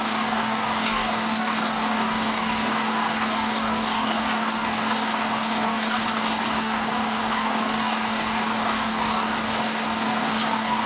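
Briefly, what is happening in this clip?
Aquarium filter running: a steady pouring trickle of water into the tank with a low, even hum under it.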